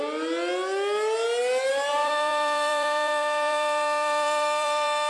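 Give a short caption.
Sentry 40V2T dual-tone electromechanical tornado siren sounding its steady Alert signal. Its two-note wail slides down in pitch as it winds down.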